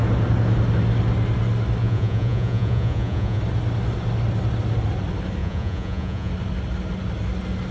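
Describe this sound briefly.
A car engine idling, a steady low hum.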